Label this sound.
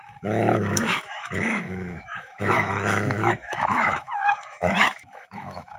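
dog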